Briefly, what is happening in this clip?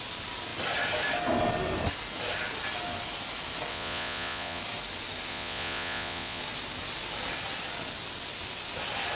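Vertical form-fill-seal packing machine running: a steady loud hiss with a few irregular knocks and clacks from the mechanism.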